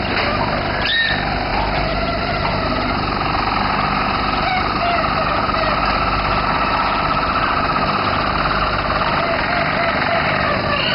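Roller canary singing a long, steady rolling trill, low in pitch for a songbird, with a brief higher note about a second in.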